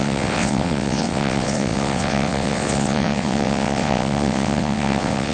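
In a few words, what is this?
motorcycle engine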